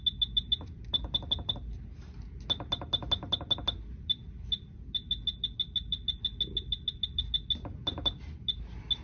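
X-ray generator control panel beeping rapidly, about ten short high beeps half a second in runs broken by brief pauses, as an arrow key is held to step the exposure setting up toward 125 kV.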